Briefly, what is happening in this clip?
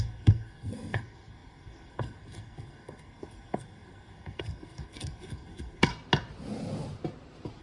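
A wooden spoon spreading and pressing cooked saffron rice in a nonstick pot: soft scraping and rustling, with scattered sharp taps of the spoon against the pot.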